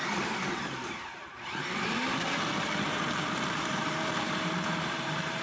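Food processor motor starting up and chopping frozen banana chunks, the pieces rattling against the blade and bowl. It dips briefly about one and a half seconds in, then runs steadily with its tone rising slightly.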